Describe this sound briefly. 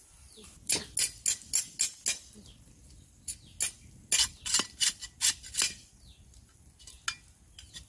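A metal cleaver chopping and whittling a thin bamboo stick.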